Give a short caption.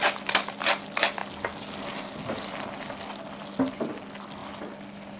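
Spaghetti, zucchini and chicken sizzling in a stainless steel frying pan, with a metal spatula stirring and scraping now and then.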